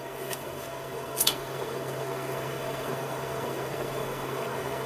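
A steady low hum, with a short sharp click about one and a half seconds in as hand crimpers squeeze an insulated fork terminal onto a stranded wire.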